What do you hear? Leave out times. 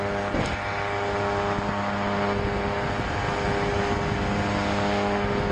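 Pterodactyl Ascender II ultralight's engine and propeller running steadily in cruise flight, a continuous drone with a slow, regular waver in its lower tones.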